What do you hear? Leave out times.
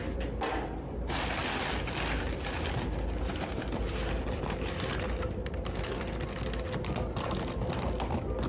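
A few sharp knocks and clicks.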